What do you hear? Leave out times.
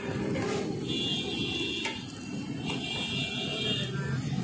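Eggs sizzling on a large flat iron griddle over a steady low rumble of road traffic.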